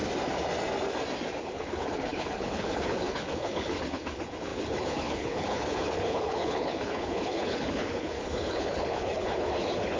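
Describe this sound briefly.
A freight train's tank cars and covered hopper cars rolling past at close range.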